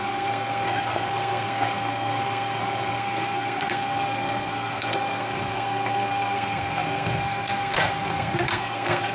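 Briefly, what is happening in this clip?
Scattered clicks and clanks of steel pieces being handled and set down on a steel welding table.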